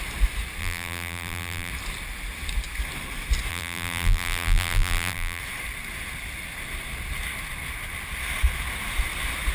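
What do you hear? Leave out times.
Wind buffeting the microphone of an action camera in irregular low thumps, some of them sharp, over the steady hiss and wash of shallow surf.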